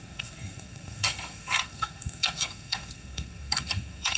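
Plastic parts of a toy beehive playset clicking and tapping as it is handled: a run of irregular sharp clicks starting under one and a half seconds in and getting louder near the end.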